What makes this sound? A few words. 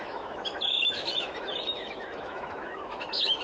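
songbird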